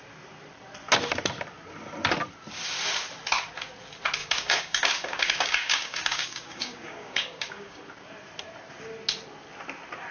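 Bulky plastic bags of recyclable waste being handled: crinkling and rustling with sharp crackles and knocks, densest in the middle, thinning to scattered crackles near the end.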